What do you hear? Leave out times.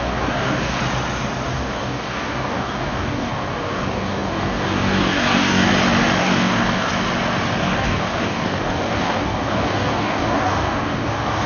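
Diesel engine of a Nissan Diesel heavy truck running as it pulls a loaded pipe trailer away and drives off.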